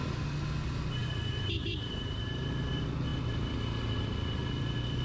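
Motorcycle running at road speed, its engine and road noise a steady low rumble. A vehicle horn sounds as a high, steady tone from about a second in until about five seconds, with a brief break in the middle.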